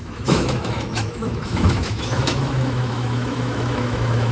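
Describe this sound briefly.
Natural-gas engine of a Peterbilt 520 automated side-loader garbage truck running and revving up and down as its hydraulic arm grabs, lifts and dumps a recycling cart, with repeated metallic clanks and bangs from the arm and the cart at the hopper.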